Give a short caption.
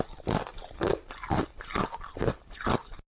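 Hard ice bars being bitten and chewed.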